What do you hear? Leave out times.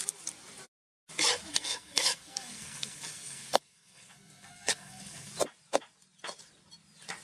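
A metal spoon scraping and clinking against a steel wok as yellow noodles are stirred, over a steady hiss. The sound stops for short silent gaps a few times.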